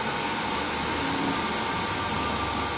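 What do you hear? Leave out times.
Metal lathe running, a steady mechanical noise with a faint whine over a low hum.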